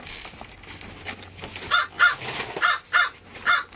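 A bird cawing: about six loud, harsh calls in quick succession over the second half.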